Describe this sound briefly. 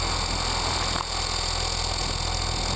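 Onboard sound of a T-Rex 600E Pro electric RC helicopter, heard from its canopy-mounted camera: the brushless motor and main rotor running with a steady high whine over a low rotor drone.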